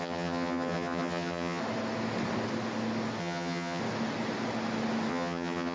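Steady low hum over an even hiss from a train car, with no distinct events.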